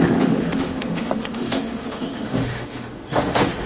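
Hotel passenger lift running as it travels down, a steady low rumble with a few scattered clicks and knocks.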